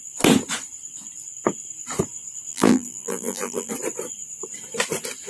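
Knife knocking and scraping on a plastic chopping board while cutting through raw duck joints: a handful of sharp knocks spaced irregularly, with a run of quicker, lighter taps a little past halfway.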